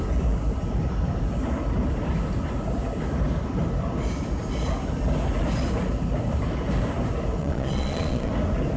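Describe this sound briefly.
R32 subway train running through a tunnel, heard from inside the car: a loud, steady rumble of wheels on rail.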